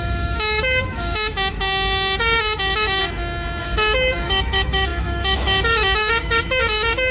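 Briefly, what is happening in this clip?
Bus telolet horns, multi-trumpet horns playing quick tunes of changing notes in short bursts, one run after another, over the low running of a bus engine.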